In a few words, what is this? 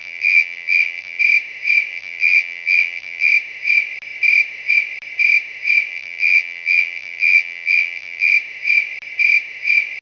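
insect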